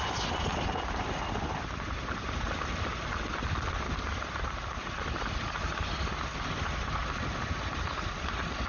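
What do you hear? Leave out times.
Road noise of a car driving along.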